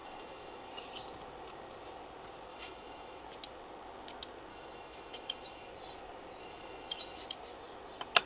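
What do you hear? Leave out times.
Computer keyboard and mouse clicking as values are typed into fields: about a dozen light, irregular clicks over a faint steady hiss.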